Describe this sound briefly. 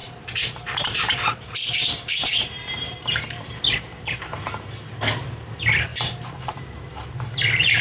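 Budgerigar chattering and squawking: clusters of short, harsh, high-pitched calls broken by brief pauses.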